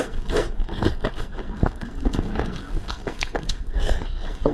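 Close-miked eating of a sauce-covered roast chicken: chewing and tearing the meat, heard as a dense run of quick clicks and smacks.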